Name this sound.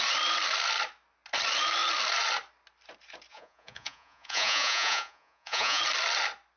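coffee grinder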